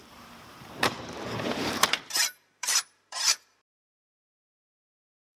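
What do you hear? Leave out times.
Skateboard wheels rolling across a wooden mini ramp, with several sharp clacks of the board hitting the ramp and coping.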